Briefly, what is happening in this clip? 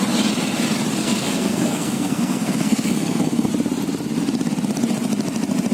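Several motorcycles riding together at low speed, their engines running with a fast, even beat of exhaust pulses.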